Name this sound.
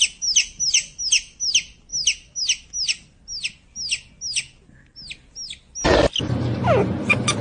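chick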